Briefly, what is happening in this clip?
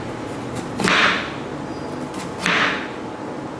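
Chef's knife slicing crosswise through a bitter melon onto a plastic cutting board.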